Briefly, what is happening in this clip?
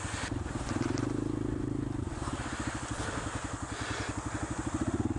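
A 150 cc trail motorcycle's engine running as the bike rides over rough riverside ground.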